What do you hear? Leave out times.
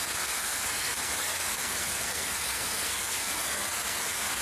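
Steady, rain-like splashing of water from a dense crowd of hybrid magur catfish thrashing in shallow water at feeding, with a spray of water pattering down over them.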